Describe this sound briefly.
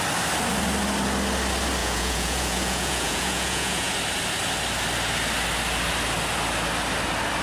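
Heavy prime mover truck's diesel engine running as it hauls an oversize mining dump truck on a low-loader, mixed with road traffic noise.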